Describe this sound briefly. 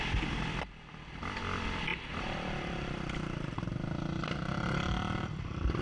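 Enduro dirt bike engine being ridden on a dirt trail, its revs rising and falling again and again as the rider opens and closes the throttle, with sharp knocks from the bike over bumps.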